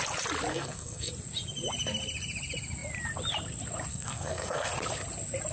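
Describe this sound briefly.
Shallow water splashing and lapping as a person wades and works with his hands in the water.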